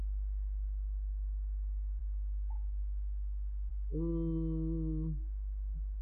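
A steady low hum throughout, with one held hummed 'mmm' from a person about four seconds in, lasting just over a second.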